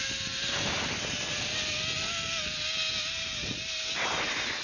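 Zip line trolley pulley running along the steel cable, a steady whine creeping slightly upward in pitch, over a rush of wind noise. There is a short louder rush near the end.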